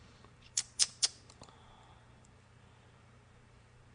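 Three quick, sharp clicks about a quarter second apart, then a couple of fainter ticks, from a computer mouse, over a faint steady low hum.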